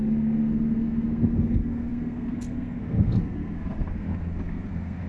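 Car engine and road rumble heard from inside the cabin. A steady hum runs over it and stops about two and a half seconds in, and there are a couple of low thumps and faint clicks.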